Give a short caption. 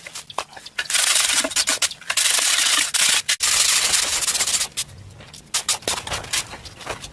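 Wire brush scraping over the surface of a hardened cement flower pot.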